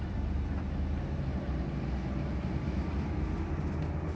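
Motor grader's diesel engine running steadily as its blade spreads gravel base material, with a few faint ticks near the end.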